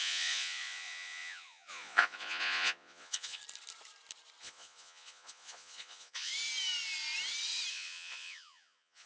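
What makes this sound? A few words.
table saw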